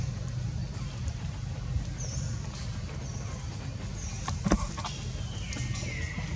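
Infant long-tailed macaque crying: thin, high-pitched squeaks that fall in pitch, repeating about once a second, then a longer falling squeal about five and a half seconds in. A sharp knock sounds just before four and a half seconds in, over a steady low rumble.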